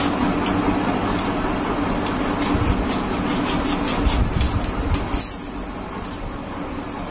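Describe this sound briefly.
A hacksaw blade cutting through a PVC pipe, over a steady low hum.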